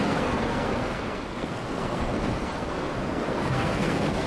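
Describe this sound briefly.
Small waves breaking in the shallows and washing up a sandy beach.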